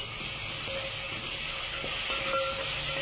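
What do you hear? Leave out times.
Ginger-garlic paste sizzling loudly in hot oil in a metal pot as it is stirred, with a spoon scraping and clicking against the pot.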